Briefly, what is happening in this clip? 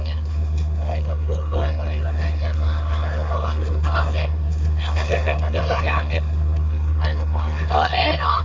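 People talking over a loud, steady low rumble.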